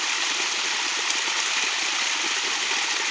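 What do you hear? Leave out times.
Small stream cascading over rocks into a shallow pool, a steady, even rush of running water.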